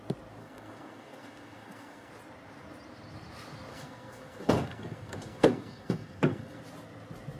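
A van's cargo door being unlatched and opened: a few loud, sharp clunks of the handle, latch and door panel about four and a half to six and a half seconds in, over steady background noise.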